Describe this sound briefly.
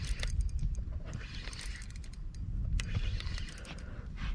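Wind rumbling on the microphone, with repeated bursts of rustling hiss and light clicks from gear being handled.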